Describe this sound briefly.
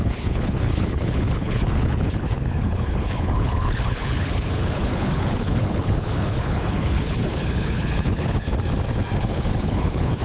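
Sodi rental go-kart's engine running at speed on track, heard from the kart's own onboard camera, with heavy wind buffeting on the microphone; the noise stays loud and steady throughout.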